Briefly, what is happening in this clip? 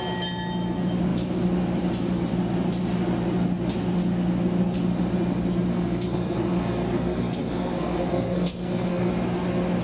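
Amtrak passenger train moving past along a station platform: a steady low hum with repeated sharp clicks from the wheels over the rails.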